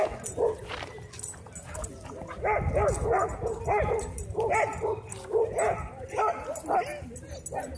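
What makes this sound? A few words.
dog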